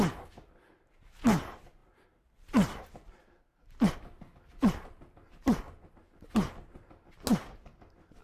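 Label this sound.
punching dummy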